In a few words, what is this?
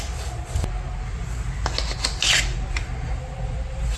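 holster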